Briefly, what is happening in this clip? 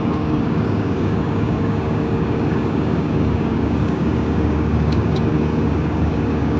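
Steady cabin noise of an Airbus A320-family jet airliner in cruise.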